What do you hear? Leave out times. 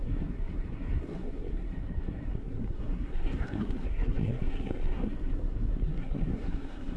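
Airflow buffeting an action camera's microphone during a tandem paraglider flight.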